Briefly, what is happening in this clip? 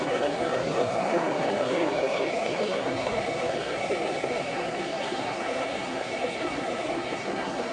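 ILIFE robot vacuum running steadily across a tile floor, sweeping up sand and dirt: an even whir with a faint high whine running through it.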